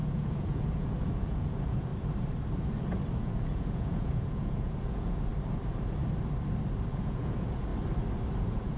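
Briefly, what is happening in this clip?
Semi-truck's diesel engine and road noise droning steadily inside the cab while cruising on the highway.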